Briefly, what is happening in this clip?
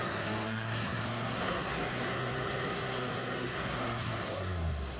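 Non-turbo diesel engine of a Ford Transit van, fitted with an on-demand hydrogen system, idling.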